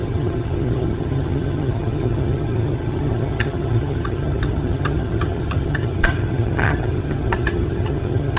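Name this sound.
spoon on glass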